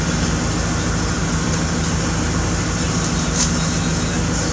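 A steady, low mechanical hum at a constant pitch, like a motor or engine running without change.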